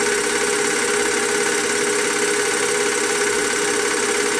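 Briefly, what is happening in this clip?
Film projector running: a steady mechanical whirring drone with a constant hum, unchanging throughout.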